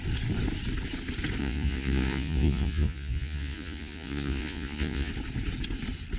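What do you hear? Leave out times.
Mountain bike riding downhill on a rocky gravel trail: knobby tyres rumbling and crunching over loose stones, with continuous rattling and clattering from the bike.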